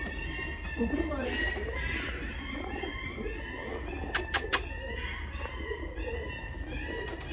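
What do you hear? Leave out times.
Domestic pigeons cooing, with short higher bird chirps over them.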